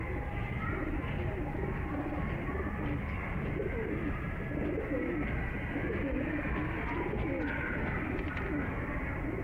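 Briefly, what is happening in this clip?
Domestic pigeons cooing, many low, wavering coos overlapping one another throughout.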